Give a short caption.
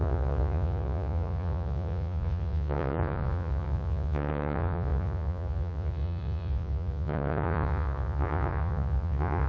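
Archival 1944 battlefield recording of machine-gun fire and artillery and mortar fire over a steady low rumble.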